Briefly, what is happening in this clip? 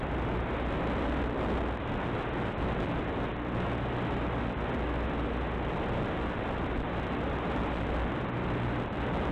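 Motor and propeller of a radio-controlled model F-117 running steadily, heard from its onboard camera with airflow rushing over the microphone.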